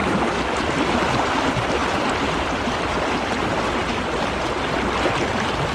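Shallow river current rushing and splashing close to the microphone: a steady, even wash of flowing water.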